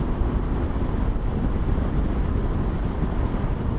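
Wind rushing over a microphone with the rumble of a Honda CB500F motorcycle under way, loud and steady; it cuts off abruptly just before the end.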